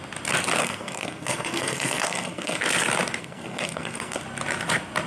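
Plastic snack-chip bag crinkling in irregular crackles as it is held and handled and a child's hand reaches in for a piece.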